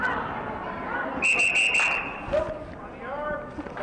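Referee's whistle blown once, a steady shrill tone lasting about a second, stopping play for a foul. Voices are heard around it.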